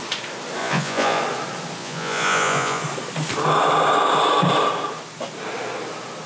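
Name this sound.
breathing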